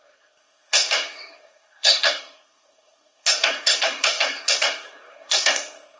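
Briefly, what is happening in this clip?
Push buttons on a pulse counter's keypad being pressed: a long series of sharp clicks, some single, some in quick runs of several presses.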